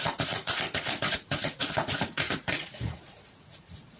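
Tarot cards being shuffled by hand: a quick run of soft card clicks, several a second, that stops a little before three seconds in.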